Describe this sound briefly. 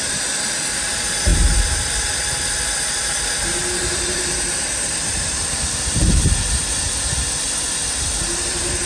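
CNC vertical mill moving a touch probe between points over a cast-iron workpiece: brief low hums of the axis drives on each move, over a steady hiss.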